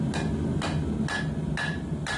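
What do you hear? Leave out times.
Hand hammer striking red-hot coil-spring steel on an anvil, forging a knife blade.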